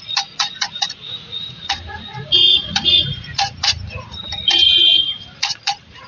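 Metal spatula clacking and scraping on a flat iron tawa as chickpea filling is chopped and stirred: irregular sharp metallic taps, with two brief higher scraping squeals in the middle.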